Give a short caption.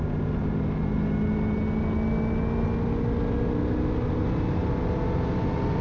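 Corvette C6 ZR1's supercharged V8 at full throttle from a roll near 60 mph, its pitch climbing through the gears under heavy wind rush as it runs up past 130 mph.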